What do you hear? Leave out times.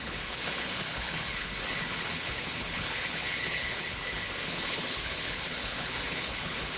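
V-22 Osprey tiltrotor running on the ground with its proprotors turning in helicopter mode: a loud, steady turbine whine over a low, throbbing beat from the rotor blades.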